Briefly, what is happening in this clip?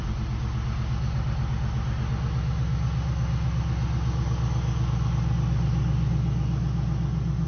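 LS-swapped V8 car engine idling steadily with an even, rhythmic pulse, already settled at its normal low idle after a start that was not fully cold.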